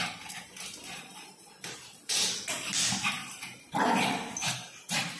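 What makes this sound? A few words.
dog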